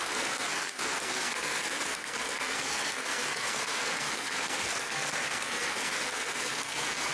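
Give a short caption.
Concert audience applauding.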